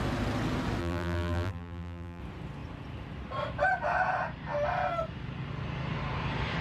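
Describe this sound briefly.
Boeing 737 airliners' jet engines running as they come in to land.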